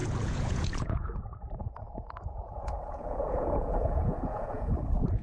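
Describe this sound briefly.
Water splashing as a swimmer kicks and pulls with one arm while holding a foam kickboard.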